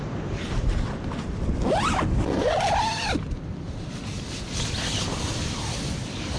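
Zip on a Berghaus Cairngorm 2 tent being run in two long pulls, its pitch sliding up and down, stopping sharply after about three and a half seconds; quieter fabric rustling follows.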